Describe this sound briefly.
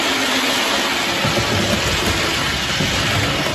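Model train running on the layout's track, its wheels and electric motor making a steady rushing hiss.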